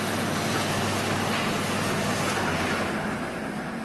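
1M61P metal lathe running with its three-phase induction motor fed from 220 V single-phase through run and start capacitors: a steady mechanical hum and gear noise as the chuck spins. The sound weakens and fades from about three seconds in.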